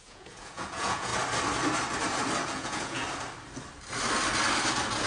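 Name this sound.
blackboard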